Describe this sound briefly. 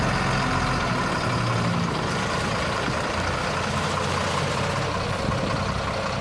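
Caterpillar 3116 inline-six diesel engine of a 1997 GMC 8500 dump truck running steadily.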